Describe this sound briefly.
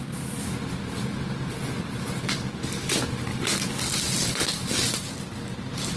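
Clear plastic wrap crinkling and crackling as it is pulled off a wooden box.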